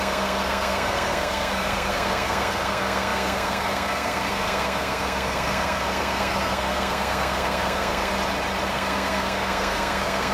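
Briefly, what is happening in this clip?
Kamaz 43118 truck's diesel engine running steadily while it powers the IM-77 loader crane's hydraulics as the crane moves a load.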